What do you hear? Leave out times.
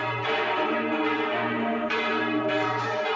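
Church bells rung in full-circle swing (Spanish volteo), all the bells of the tower together. Their strikes come fast and irregular, with the tones overlapping in a dense, continuous peal.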